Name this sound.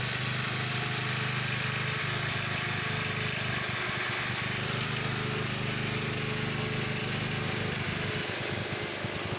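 lawn mower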